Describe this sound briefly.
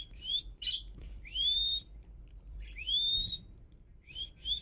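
Budgerigar chirping: quick runs of short rising chirps.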